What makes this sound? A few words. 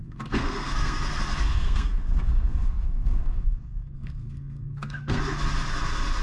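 car starter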